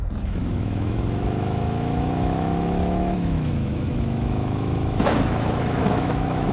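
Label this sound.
car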